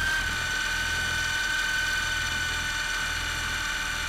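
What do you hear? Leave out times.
Electric motors and coaxial rotors of an MJX F639 toy RC helicopter in flight, heard close up from its onboard camera: a steady high whine over a low, fluttering rumble, the pitch dipping slightly a few times.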